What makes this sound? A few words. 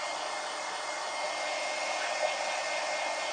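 heat gun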